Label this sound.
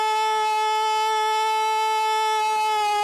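male voice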